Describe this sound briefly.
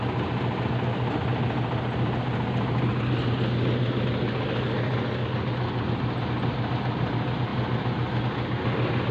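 A small stationary single-cylinder diesel engine runs steadily, driving a paddy threshing drum. The drum makes a continuous dense clatter as rice stalks are fed into it, with a steady low hum underneath for much of the time.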